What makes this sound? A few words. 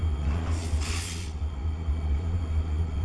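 freight train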